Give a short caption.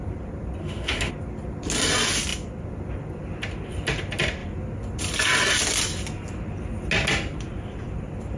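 Baked nan khatai cookies being handled onto a metal wire cooling rack: light metallic clicks and clinks.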